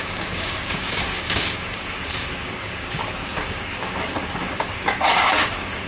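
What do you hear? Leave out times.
Hands unwrapping and opening a 2020 Panini Select football mega box: scattered rustling, crinkling and scraping of plastic wrap and cardboard.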